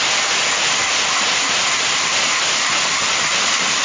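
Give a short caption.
Many large brass hand cymbals clashed together rapidly and without pause, making a loud, steady, shimmering wash.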